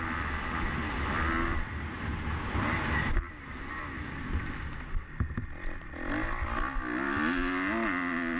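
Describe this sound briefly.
Kawasaki KX250 motocross bike's engine revving up and down as it is ridden hard around a dirt track, with short drops where the throttle is shut, heard from an onboard camera with wind rumbling on the microphone.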